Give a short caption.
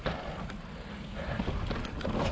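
Full-suspension mountain bike rolling over loose rock and dirt, with the tyres crunching and the bike rattling over stones and wind rumbling on the camera microphone.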